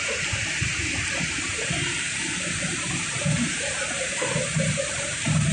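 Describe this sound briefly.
Steady rushing hiss of water from the plaza's pool and fountains.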